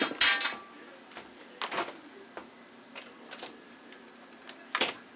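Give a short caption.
A series of separate knocks and clicks as things are handled in a kitchen.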